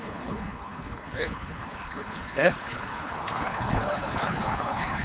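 Steady outdoor rumble of wind on the camera microphone mixed with road traffic.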